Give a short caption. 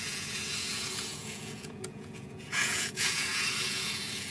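Crinkling and crackling of a plastic sponge-pack wrapper being handled.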